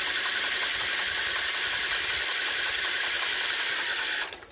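Kohler 18 hp engine of an Ariens Zoom 1840 zero-turn mower cranked on its electric starter, spinning fast and even without catching, then stopping about four and a half seconds in. The easy, even spin is what the owner takes as a sign that the engine has almost no compression.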